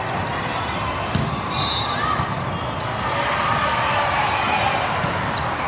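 A volleyball being hit, one sharp smack about a second in and a few fainter taps later, over a steady din of voices in a gym.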